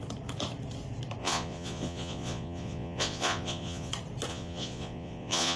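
Green collapsible plastic crate being forced to fold, its hinged side walls giving a series of sharp, irregular plastic clicks and snaps.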